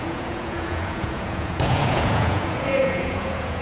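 A single loud smack of a volleyball being hit or landing, about two seconds in, with a short echo from the hall. Near the end a voice calls out.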